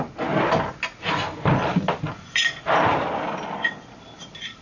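Aluminium extrusion uprights of a Creality Ender 3 3D printer frame being handled and set against its base: a run of clunks and rattles of metal parts, the loudest thump about one and a half seconds in, then a few fainter clicks.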